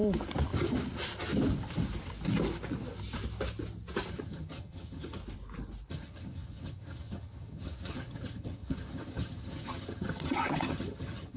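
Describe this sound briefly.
Close handling noise: rustling and irregular knocks and clicks as store merchandise is picked up and handled next to the microphone.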